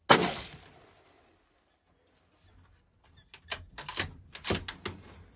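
A single gunshot about half a second in, its report dying away over about a second; the shooter says afterwards that he hit the hog. An irregular run of quick clicks and knocks follows over the last two seconds.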